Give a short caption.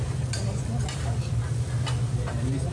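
Two metal spatulas scraping and clicking irregularly against a steel teppanyaki griddle as fried rice is chopped and turned, with the rice sizzling. A steady low hum runs underneath.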